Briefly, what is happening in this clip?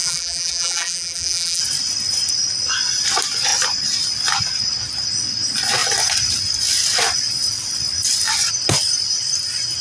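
A steady, high-pitched insect chorus of crickets or cicadas, broken by a dozen or so sharp cracks and knocks at irregular intervals.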